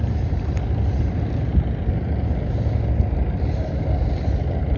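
Steady low rumble of wind and handling noise on a camera worn close to the body, with a few faint ticks.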